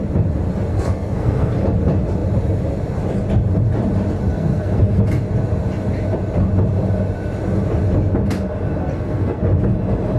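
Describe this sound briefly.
Narrow-gauge (762 mm) Yokkaichi Asunarou Railway electric train running, heard from inside the cab: a steady rumble of wheels and motors, with occasional sharp clicks.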